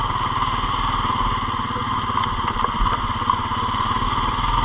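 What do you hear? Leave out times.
ATV engine running steadily while riding along a snowy trail.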